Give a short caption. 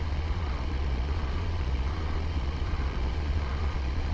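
Heavy diesel earthmoving machinery rumbling steadily under load: a D11 bulldozer pulling a bogged 46-tonne excavator on a recovery sling.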